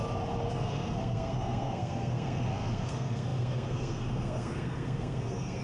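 Steady running noise inside a moving MRT Kajang Line metro train: an even low hum and rumble of the car running along the track.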